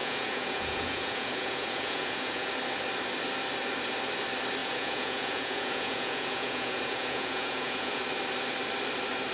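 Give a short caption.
Hurco VM II CNC vertical machining center running with a steady whirring hiss and a faint high whine.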